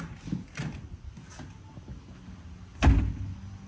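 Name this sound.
door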